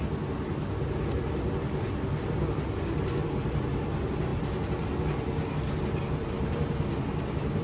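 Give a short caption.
Fish deboner (meat-bone separator) running steadily with a low, even machine hum as it presses chicken meat through its perforated drum, separating the meat from bone and skin.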